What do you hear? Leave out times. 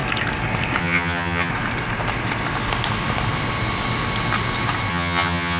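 A golden retriever chewing a whole raw sardine: faint, irregular small clicks from her mouth and teeth on the fish, over a low steady hum.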